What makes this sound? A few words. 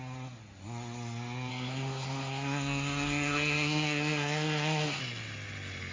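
dirt bike engine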